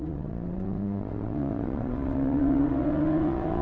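BMW 130i's naturally aspirated 3.0-litre straight-six under acceleration, its engine note rising steadily in pitch as the revs climb in one gear.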